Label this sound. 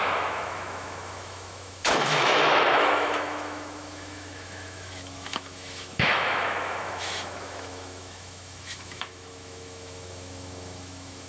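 rifle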